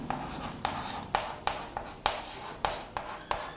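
Chalk writing on a chalkboard: a run of short taps and scratches, about three a second, as a word is chalked up letter by letter.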